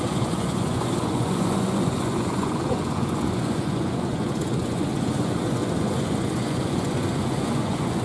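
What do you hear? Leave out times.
Steady rushing roar of strong onshore wind and breaking surf, unbroken and even in level throughout.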